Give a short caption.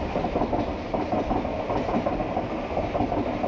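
Vekoma mine train roller coaster car rolling on its steel track with a heavy low rumble.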